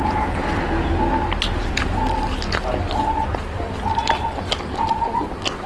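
Wet clicks and smacks of a hand mixing rice with curry on a steel plate and of close-miked chewing. In the background a short, steady high tone repeats every second or so.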